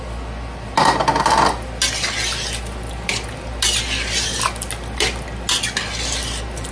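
Chopped raw potatoes tumble from a bowl into a stainless steel pot of broth with a splashing clatter about half a second in. A metal spoon then stirs them, clinking now and then against the side of the pot.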